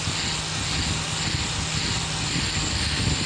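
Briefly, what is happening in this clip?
Electric angle grinder with a buffing disc running steadily as it polishes a steel wrench, a constant motor hum with a high hiss.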